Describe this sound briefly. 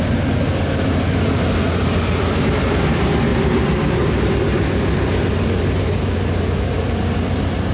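VIA Rail passenger coaches rolling past on an arriving train, a steady rumble of wheels on the rails.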